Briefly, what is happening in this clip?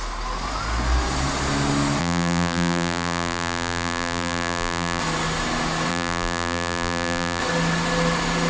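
Class 170 Turbostar diesel multiple unit pulling away.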